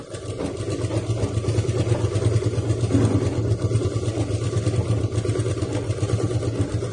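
Sewing machine running steadily at speed, stitching a seam through layered pouch fabric. It starts sharply at the beginning as a steady hum with rapid stitch ticking.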